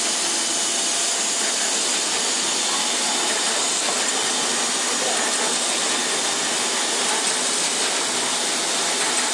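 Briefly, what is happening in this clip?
Paper-finishing machines running: a loud, steady rushing hiss with no clear rhythm, typical of the air blowers and vacuum pumps that feed sheets on folding and booklet-making lines.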